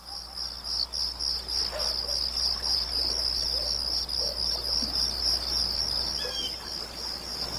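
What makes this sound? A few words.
cricket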